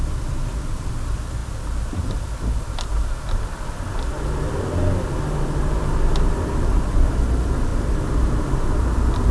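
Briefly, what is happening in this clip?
Steady low engine and road rumble inside a moving Volkswagen Polo's cabin, as picked up by a windscreen dashcam's built-in microphone.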